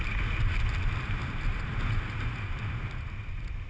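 Wind buffeting a GoPro's microphone during a fast mountain bike ride, over the steady hiss of the tyres rolling on rough asphalt, with a few faint rattles from the bike. It gets quieter near the end.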